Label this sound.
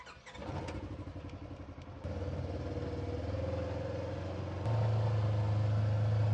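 vehicle engine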